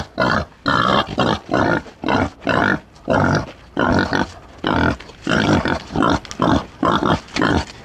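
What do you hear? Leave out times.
Sheep bleating in several long, wavering calls.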